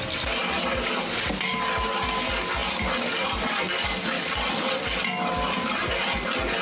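Chopped onions frying in hot oil in a metal pot, sizzling as a ladle stirs and scrapes them. The ladle knocks sharply on the pot twice.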